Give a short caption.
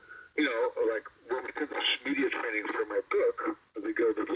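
Speech only: a man talking at length in an interview, his voice thin and cut off at the top like a phone or internet call line.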